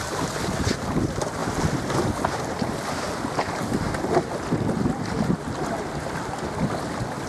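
Wind noise on the microphone over the rush and splash of choppy water against a small boat's hull.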